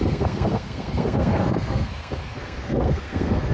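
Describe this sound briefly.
Gusty wind buffeting the microphone in uneven rushes.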